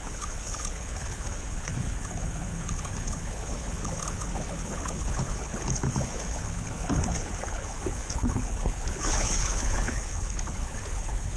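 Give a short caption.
Steady low wind noise on the microphone over water around a small boat's hull, with scattered light clicks and knocks.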